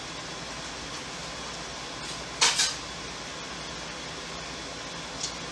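Bulldog pawing at a kitchen counter and oven door: one sharp clatter about two and a half seconds in and a few lighter clicks near the end, over a steady background hum.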